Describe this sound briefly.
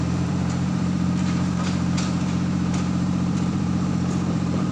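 A machine engine running steadily at an even speed, with scattered brief sharp crackles and clicks over it.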